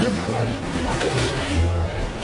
M.Lampis: Cabras - The Bottarga festival